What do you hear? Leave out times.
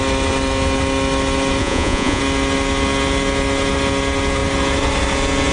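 Onboard sound of a Formula 1 car's turbo V6 hybrid power unit, Mercedes-built in this Force India. Its pitch rises and falls with throttle and gear changes through the corners.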